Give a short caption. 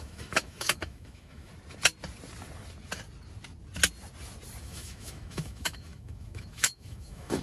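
Aluminium camp-cot poles and legs clinking and clacking as they are handled and fitted together: irregular sharp metal clicks, with fabric rustling in between.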